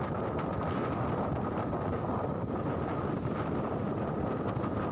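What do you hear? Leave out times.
Wind buffeting the microphone: a loud, steady rushing that masks other sounds, with a thin steady tone held underneath.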